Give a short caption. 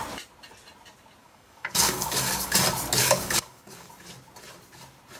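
Wooden spoon stirring and scraping coarse salt around a stainless steel pan as it is dry-roasted, the grains rasping against the metal.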